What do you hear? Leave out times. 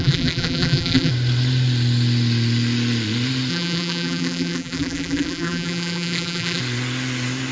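Semi-truck diesel engines at full load pulling a sled.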